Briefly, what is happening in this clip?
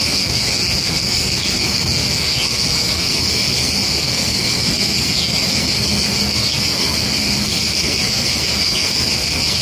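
Cicadas singing in a steady, unbroken high-pitched drone.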